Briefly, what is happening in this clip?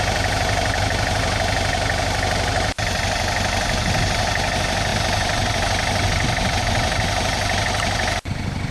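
Hyundai Galloper V6's engine running steadily at low revs in deep snow, with abrupt shifts in level at a few points.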